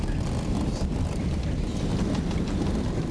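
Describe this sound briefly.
Cabin rumble of a jet airliner on its landing roll. A loud, steady low roar comes from the wheels on the runway and the engines, with the wing's ground spoilers raised to dump lift.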